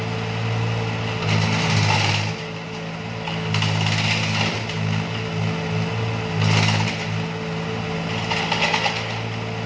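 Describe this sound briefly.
Walking excavator's diesel engine and hydraulics running steadily under load while it digs in broken road rubble.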